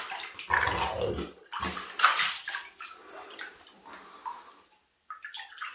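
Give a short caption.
Water splashing and sloshing on a tiled shower floor as a cougar paws and snaps at small fish in the shallow water.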